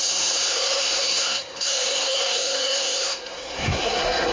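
Parting tool plunging into a spinning wooden spindle on a lathe, cutting down to the depth of a cove, a steady hissing scrape of the cut. It breaks off briefly about one and a half seconds in, stops about three-quarters of the way through, and a few low knocks follow.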